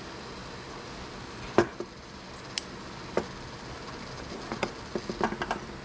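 Metal clacks and clinks of a handled jig-head casting mold being handled and opened, with freshly cast lead jig heads clinking against it and onto the table: one sharp clack about one and a half seconds in, two more single clicks, then a quick run of small clinks near the end, over a steady low hum.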